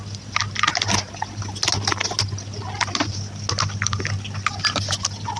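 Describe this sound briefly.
Screwdriver backing out the small screws of a throttle body's plastic cover: irregular small clicks and scrapes of the tip on the screw heads, with a few sharper ticks, over a faint steady hum.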